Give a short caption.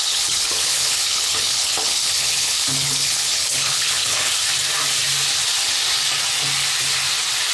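Whole prawns frying in hot oil in a kadai: a steady sizzle with a few sharp pops and clicks.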